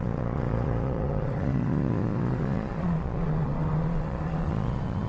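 Kawasaki Z650 parallel-twin engine accelerating hard, its pitch rising for about three seconds, then dropping at an upshift and running steadily.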